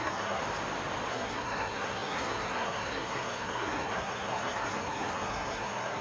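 Steady chorus of crickets and other insects.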